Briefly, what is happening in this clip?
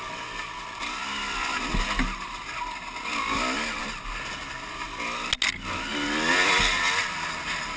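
Dirt bike engine revving up and down as it is ridden over a rough dirt trail, with two sharp knocks.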